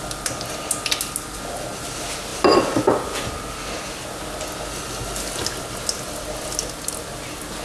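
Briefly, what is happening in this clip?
A raw chicken being coated with a mustard paste in a glass baking dish: quiet wet squishing and handling sounds, with scattered short knocks and clinks against the dish.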